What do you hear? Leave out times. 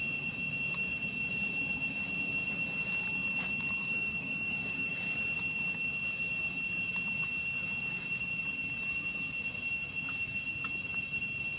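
A steady, loud, high-pitched drone made of two shrill tones held without change, over a faint low rumble.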